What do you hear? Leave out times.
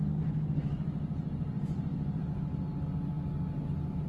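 Diesel multiple unit heard from inside the passenger saloon as it pulls away, its underfloor engine droning steadily under power.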